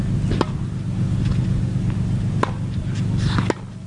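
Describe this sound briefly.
Tennis balls being struck by racquets and bouncing on a hard court during a warm-up rally.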